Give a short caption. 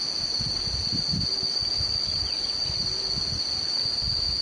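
Insects keeping up a steady, shrill, unbroken drone at one high pitch.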